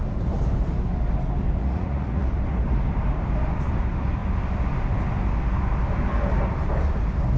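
Interior cabin noise of a Class 745 Stadler FLIRT electric multiple unit running at speed: a steady rumble of wheels on rail with the hiss of air past the body.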